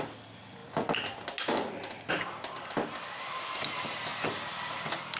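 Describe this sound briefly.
Metal spoon stirring a ceramic bowl of dipping sauce, clinking against the bowl in scattered sharp clinks.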